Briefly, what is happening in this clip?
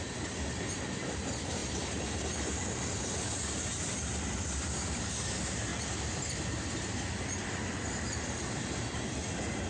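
Freight train cars, tank cars and boxcars, rolling steadily past: a continuous rumble and clatter of steel wheels on the rails. A thin, steady, high wheel squeal runs over it.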